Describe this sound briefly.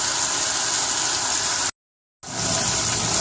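Longanisa sausages sizzling steadily as they fry in oil in a nonstick frying pan, with a few faint ticks.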